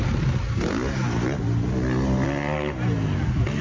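Dirt bike engine revving, its pitch rising and falling several times over a steady rushing noise.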